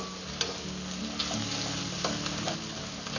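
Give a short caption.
Vegetables sizzling as they stir-fry on high flame in a metal kadai, with a wooden spatula scraping through them and knocking against the pan.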